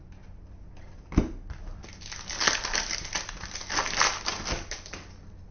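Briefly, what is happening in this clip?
Foil wrapper of a Bowman Chrome trading-card pack crinkling as it is torn open and handled, in two stretches.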